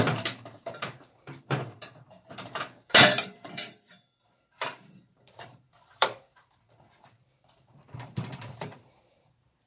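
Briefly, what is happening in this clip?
Wiring and push-on connectors being tugged loose inside a scrapped microwave oven: irregular rattling and clicking against the sheet-metal chassis, with several sharp knocks spread through.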